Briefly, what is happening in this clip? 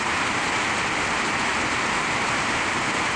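Heavy rain falling steadily, an even hiss that does not let up or change.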